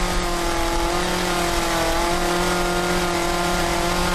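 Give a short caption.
Gasoline chainsaw running at high speed as its bar cuts into a large wooden log, a steady high engine note.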